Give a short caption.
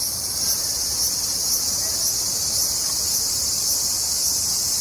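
Insects trilling in a steady, high-pitched chorus with a faint regular pulse.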